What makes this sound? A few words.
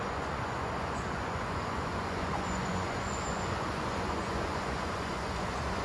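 bird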